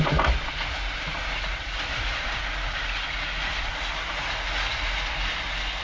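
Under-ice lake sound through a hydrophone: a dense, steady crackle of tiny snaps and pops over a hiss, heard after hot water was poured down the ice hole. The snaps rose sharply after the hot water, which the researchers take as a sign of tiny cracking at the ice–water interface rather than an animal making them.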